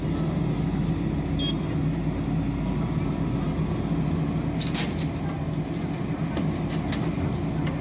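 JCB backhoe loader's diesel engine running steadily under load as the backhoe digs and swings. About halfway through come a few sharp knocks and rattles as soil and stones drop from the bucket into the steel trailer.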